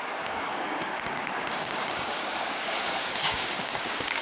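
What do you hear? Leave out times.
Steady rush of moving water, with scattered faint clicks over it.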